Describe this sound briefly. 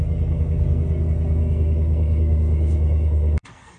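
Exhaust of a 2019 Ram 1500's 5.7-litre Hemi V8 through a Flowmaster Super 10 muffler with the first resonator deleted, fast-idling steadily after a cold start.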